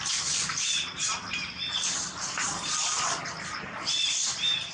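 Short high chirping calls over the rustle of dry leaves being stirred, coming in repeated brief bursts.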